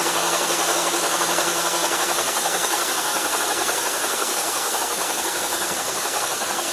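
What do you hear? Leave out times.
Kubota ARN460 combine harvester running while its unloading auger pours threshed rice into a wooden grain box: a steady engine hum under a loud, even hiss of grain rushing from the spout.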